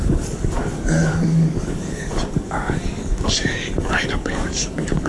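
Footsteps walking along a carpeted hallway, with quiet, indistinct voice sounds too faint to make out as words.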